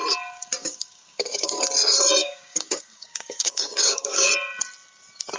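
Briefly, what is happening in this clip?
Metal spatula scraping across a metal wok and clinking against it and a steel plate, in many sharp clicks and short ringing scrapes, as fried boiled-egg halves are lifted out of the oil.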